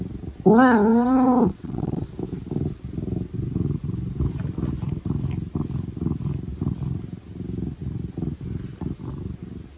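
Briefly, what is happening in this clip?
A domestic tabby cat purring steadily and faintly while being stroked.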